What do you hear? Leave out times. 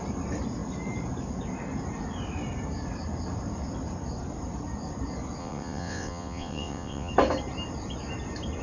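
Outdoor rural ambience.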